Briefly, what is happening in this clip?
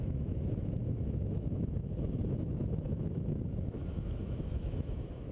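Airflow buffeting the microphone of a camera on a paraglider in flight.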